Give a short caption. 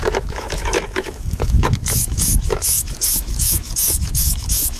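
Garden-hose spray nozzle rinsing a car's alloy wheel.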